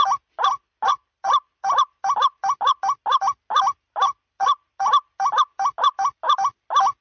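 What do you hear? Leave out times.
White-breasted waterhen calling.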